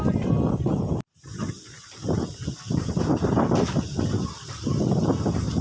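Strong wind buffeting the microphone in uneven gusts, a loud low rumble with a hiss above it, broken by a brief silent gap about half a second in.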